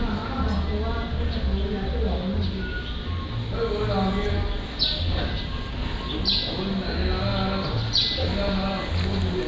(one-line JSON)
{"title": "馬祖村, Nangan Township - Small village streets", "date": "2014-10-15 09:04:00", "description": "Small village streets, Small village mall, Birds singing", "latitude": "26.16", "longitude": "119.92", "altitude": "19", "timezone": "Asia/Taipei"}